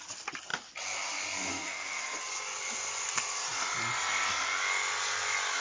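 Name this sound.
pressure washer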